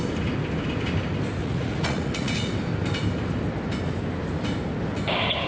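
Freight train rolling past: a steady low rumble of the cars with irregular clicks of wheels over the rail joints. A brighter, higher-pitched hiss joins in near the end.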